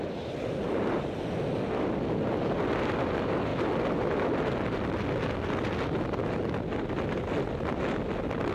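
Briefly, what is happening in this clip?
Steady wind rushing over a skier's camera microphone while skiing downhill, mixed with the skis running over the snow.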